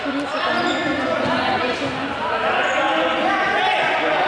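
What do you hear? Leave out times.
Many players' voices calling and shouting in a reverberant sports hall, with frequent short, high squeaks of sports shoes on the court floor.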